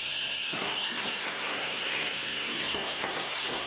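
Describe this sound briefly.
Two R/C monster trucks launching and racing down a concrete floor: the high whine of their electric motors and gears over the hiss of tyres.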